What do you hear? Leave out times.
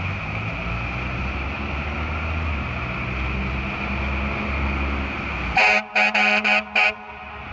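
Fire department tiller ladder truck's diesel engine pulling out of the station.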